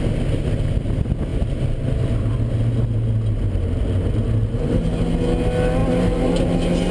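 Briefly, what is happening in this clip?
Inside the cabin of a turbocharged Mazda Miata (about 10 psi) at full throttle.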